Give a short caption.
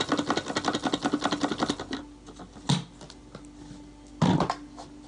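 Tissue paper being crunched and crumpled by hand.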